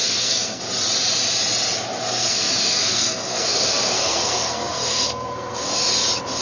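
Iwata gravity-feed airbrush spraying a heavy coat of cold glaze: a steady hiss of air and spray, broken by short pauses about every second or so as the trigger is let off, with a longer pause about five seconds in.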